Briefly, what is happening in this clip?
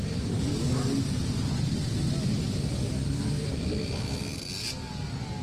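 Many motorcycle and scooter engines idling together in a packed group.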